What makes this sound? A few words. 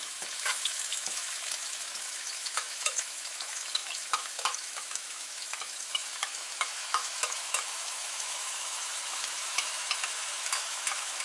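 frying onions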